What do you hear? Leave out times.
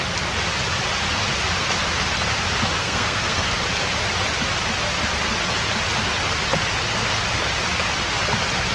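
Steady outdoor background hiss with no distinct events, of the kind made by rain or running water.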